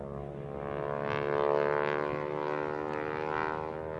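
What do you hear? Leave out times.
Radial engine and propeller of a Boeing-Stearman Model 75 biplane droning through an aerobatic pass.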